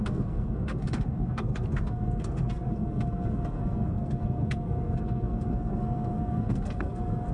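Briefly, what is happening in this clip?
Car-interior road and drivetrain rumble of a 2005 Jaguar X-Type AWD.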